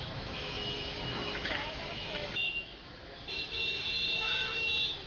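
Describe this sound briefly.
Busy market-street ambience of traffic and indistinct voices.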